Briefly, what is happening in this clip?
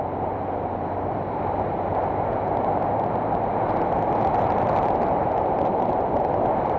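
Yamaha M-Slaz's 155 cc single-cylinder engine running steadily at cruising speed, mixed with wind rushing over the microphone of a rider-mounted camera.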